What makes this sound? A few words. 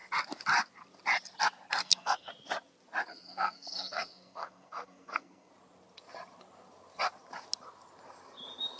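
dog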